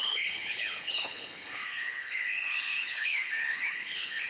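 Several forest birds chirping and whistling at once: a dense, overlapping chorus of short high calls and quick whistled glides.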